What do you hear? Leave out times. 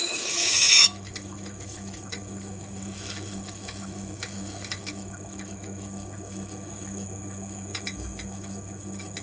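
Motor-driven wet grinding wheel running with a steady hum while a sashimi knife's steel blade is ground flat against it under a stream of water.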